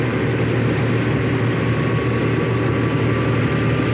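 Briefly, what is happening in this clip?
Helicopter turbine engine starting up.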